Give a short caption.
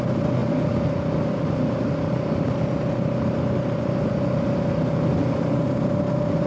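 Honda Rebel 500's parallel-twin engine running steadily at a cruise of around 40 mph, heard from the saddle with wind and road noise and a steady thin tone over the low hum.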